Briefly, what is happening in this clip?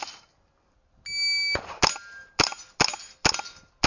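A .22 rimfire AR-style rifle firing quick single shots at steel targets.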